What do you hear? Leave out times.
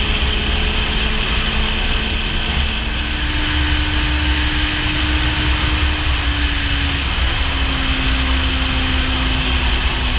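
Kawasaki Z750's inline-four engine running at highway speed under heavy wind rush buffeting the microphone.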